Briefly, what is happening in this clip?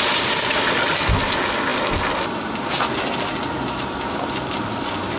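Eggs frying on a camping griddle.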